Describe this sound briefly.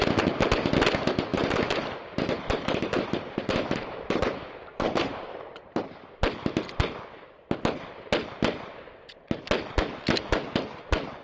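Several pistols firing at once.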